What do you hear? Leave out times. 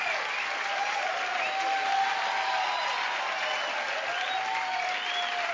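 Studio audience applauding steadily, with voices in the crowd calling out and whooping over the clapping.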